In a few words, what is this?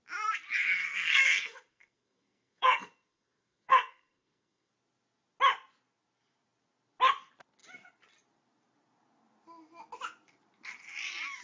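dog bark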